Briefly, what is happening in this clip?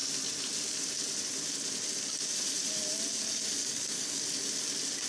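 Whole capelin frying in hot oil in a cast-iron skillet.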